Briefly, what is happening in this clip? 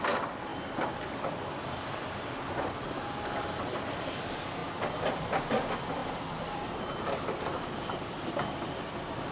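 Tipper lorry's diesel engine running at low speed, heard from inside the cab.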